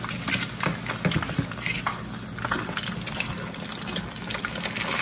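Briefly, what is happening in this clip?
Battered tilapia fillets frying in a skillet of hot oil: a steady sizzle and bubbling, with many short sharp crackles scattered through it.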